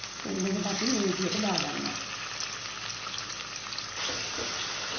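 Diced chicken breast sizzling steadily in hot coconut oil in a stainless steel wok, just after going into the pan. A voice is heard briefly near the start.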